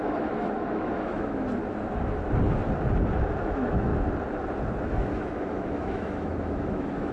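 Wind rushing over the microphone and road noise while riding a Super73 electric bike, with louder wind buffeting about two and a half seconds in.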